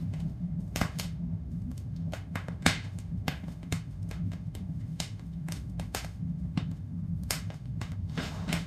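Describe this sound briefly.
Wood fire crackling and popping in a traditional Korean ondol firebox (agungi), with irregular sharp snaps over a steady low rumble.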